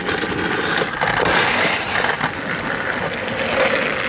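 Plastic clicking and rattling from a battery-powered TrackMaster Percy toy engine being handled and set on its plastic track, loudest about a second in. The toy's electric motor then runs.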